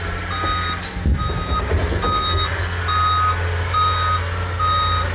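Backup alarm on a snow-clearing loader beeping steadily about once a second, starting about half a second in, over the steady hum of its diesel engine.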